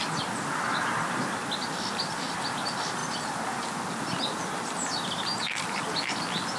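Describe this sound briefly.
Deerhound lurcher pup crunching eggshell and licking at a broken raw egg.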